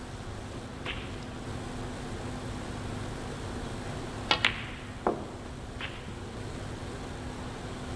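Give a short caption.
Snooker balls clicking during play.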